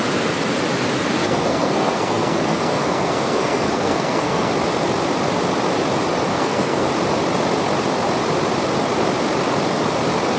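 Shallow rocky river rushing over rapids: a steady, even rush of water.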